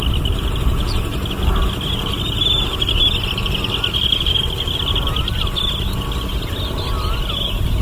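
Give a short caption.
Outdoor wetland ambience.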